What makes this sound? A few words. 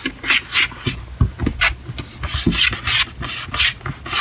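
cardboard scratching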